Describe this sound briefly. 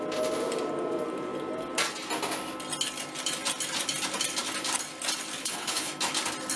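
Coin pusher arcade machine being fed coins: a run of metallic clinks and clicks as coins drop onto the moving pusher shelf and the coin field, over a steady machine hum.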